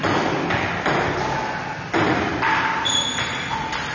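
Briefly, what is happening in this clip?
Table tennis ball in play: about a dozen sharp, hollow clicks of the plastic ball striking paddles and bouncing, irregularly spaced, each with a short ring.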